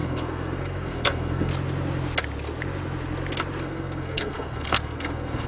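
Land Rover Discovery's Tdi turbodiesel engine running at low revs, heard from inside the cabin as the vehicle crawls along a rutted track, with a handful of sharp knocks and rattles from the body and suspension.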